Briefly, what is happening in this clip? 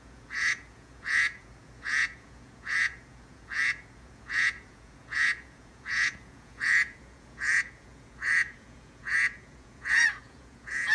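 Recording of ducks quacking played through a laptop speaker.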